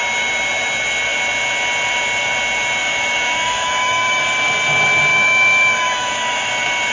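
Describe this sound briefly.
Steady whir and hum of a T-862++ infrared rework station running with its IR lamp heating a graphics-card chip for solder reflow.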